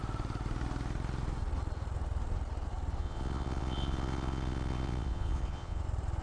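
Motorcycle engine running steadily while riding along, with a low, even rumble.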